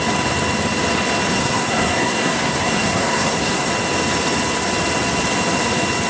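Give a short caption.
AH-64E Apache helicopter in flight: a steady drone of turbine whine and rotor noise, with several high whining tones held throughout.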